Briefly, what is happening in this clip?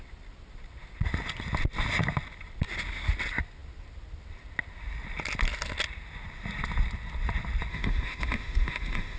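Handling noise from a GoPro strapped to a trotting golden retriever: rapid knocks and rubbing with the dog's movement.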